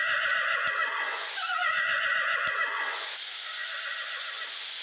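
Horse whinnying: long quavering whinnies that run on with barely a break, the pitch falling about one and a half seconds in and again near three seconds.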